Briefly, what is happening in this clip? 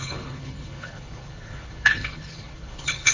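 Stainless steel and glass kitchen bowls clinking as they are handled and set down on the counter, about five separate clinks.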